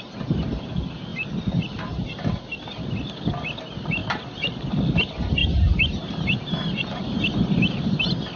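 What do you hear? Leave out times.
Kentish plovers calling.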